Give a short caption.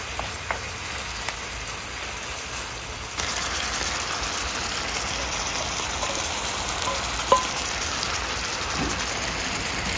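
Bean-sprout bulgogi sizzling on a camping griddle.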